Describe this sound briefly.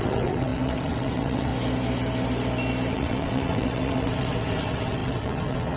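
Gantry laser cutter running as it cuts through a pizza.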